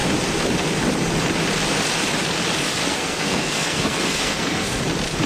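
Heavy rain and strong thunderstorm winds hitting a moving car, heard from inside the cabin as a steady noise.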